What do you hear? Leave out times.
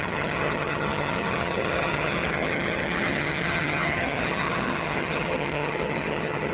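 Farmtrac 6055 PowerMaxx tractor's diesel engine running steadily.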